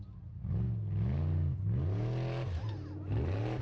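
Off-road race buggy's engine revving hard in repeated throttle bursts while the car climbs a steep loose-dirt slope. After a brief lull at the start, the pitch rises and falls several times.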